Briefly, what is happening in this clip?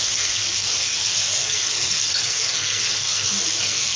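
Marinated chicken pieces sizzling steadily in hot oil and butter in a frying pan, with a few faint crackles.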